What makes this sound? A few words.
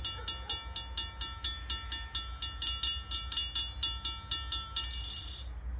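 crossing bell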